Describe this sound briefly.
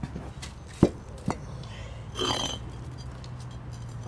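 Manufactured stone step treads being set dry and shifted into place by hand: scattered sharp stone-on-stone knocks and clinks.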